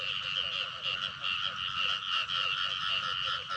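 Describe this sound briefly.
A dense chorus of many frogs calling in a flooded rice field, a steady overlapping pulsing trill with no break.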